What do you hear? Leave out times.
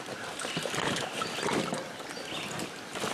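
A bicycle and its towed trailer being pushed through a shallow rocky creek: water splashing and wheels and boots knocking on stones.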